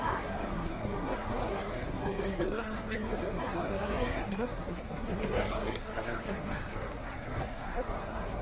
Taipei Main Station, Taiwan - Crowds
Very many people at the station, Very many people ready to participate in the protest
Zhongzheng District, Taipei City, Taiwan, 30 March, ~15:00